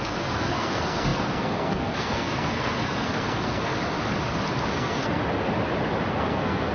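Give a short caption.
Mountain river rushing steadily over rocks and rapids. The hiss of the water shifts abruptly in brightness a few times.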